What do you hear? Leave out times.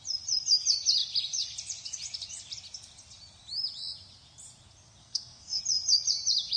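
Songbird singing.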